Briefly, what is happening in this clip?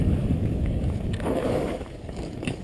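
Mountain bike riding fast down a dirt singletrack: a rushing, rumbling noise of wind on the microphone and tyres over the dirt, with scattered knocks and rattles from the bike over bumps.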